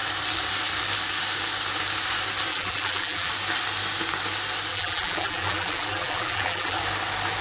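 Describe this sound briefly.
Beef entrecôte steaks sizzling in a hot nonstick frying pan.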